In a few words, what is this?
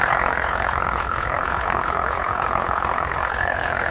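wood planer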